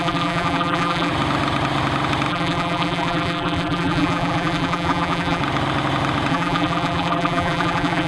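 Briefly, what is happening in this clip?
Yamaha XS750 air-cooled three-cylinder engine idling steadily, running on a freshly made oiled-foam air filter.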